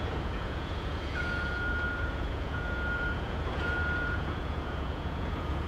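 Backup alarm on a CAT 966F wheel loader reversing: three single-pitched beeps starting about a second in, the first about a second long, then fainter ones. Underneath is the steady low drone of the loader's diesel engine.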